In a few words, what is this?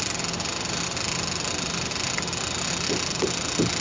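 background noise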